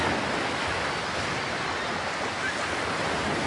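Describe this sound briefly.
Ocean surf washing ashore: a soft, steady hiss of waves that swells gently a couple of times.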